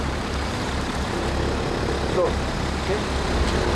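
Steady low rumble of road traffic, with a faint voice heard briefly a little past the middle.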